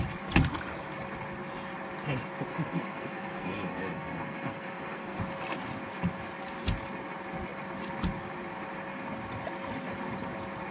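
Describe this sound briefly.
Boat motor running steadily at low speed, a constant hum with several held tones, with scattered low thumps and knocks over it.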